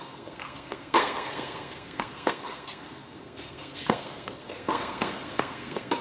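Tennis rally: sharp pops of rackets striking the ball and the ball bouncing on the court, echoing in a large indoor hall.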